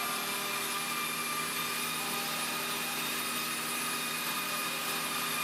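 CNC router spindle running with its bit cutting a groove into a wooden panel: a steady whine with a lower machine hum under the cutting noise.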